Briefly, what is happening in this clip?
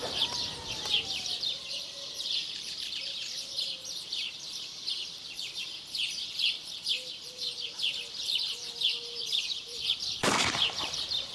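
Summer countryside ambience: a steady high chorus of cicadas with birds chirping.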